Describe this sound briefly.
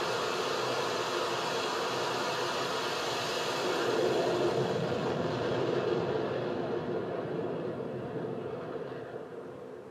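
F/A-18 Super Hornet's twin jet engines at full power during a catapult launch. The jet noise is fading away.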